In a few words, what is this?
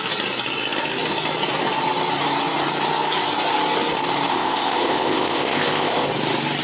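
engine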